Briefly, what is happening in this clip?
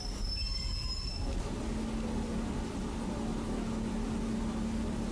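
Brakes of a BR Class 142 Pacer railbus screeching as it comes to a halt, heard from on board.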